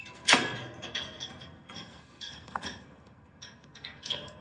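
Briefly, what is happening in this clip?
A cat playing with a feather wand toy inside a wire pet cage: scattered knocks, clicks and rattles as the toy and the cat's paws hit the cage and its floor tray.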